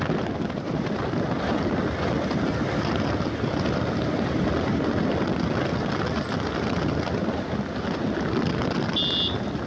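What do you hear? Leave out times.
Wind buffeting the microphone over the steady rumble of an open vehicle riding along a road.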